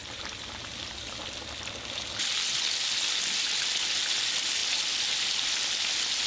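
Floured bone-in chicken deep-frying in hot oil in a cast iron skillet: a steady sizzling hiss of bubbling oil, which jumps suddenly louder about two and a half seconds in and holds there.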